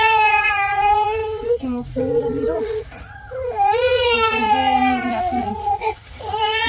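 A young child crying: three long cries with short breaks between them.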